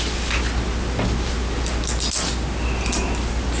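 Papers being handled at a meeting table: a few short crackles and clicks, the loudest a little past two seconds in, over a steady low electrical hum.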